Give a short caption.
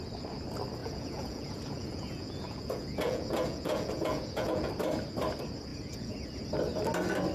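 Crickets chirring in one steady high trill throughout.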